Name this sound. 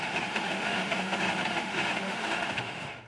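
mixer grinder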